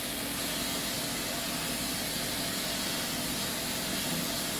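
Electric dog grooming clippers running with a steady hum while being worked through a cocker spaniel's coat.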